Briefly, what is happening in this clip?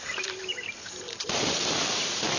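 Water poured onto the hot embers of a small open fire, hissing and spattering loudly as it turns to steam.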